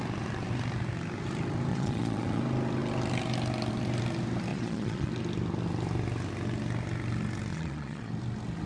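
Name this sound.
motorcycle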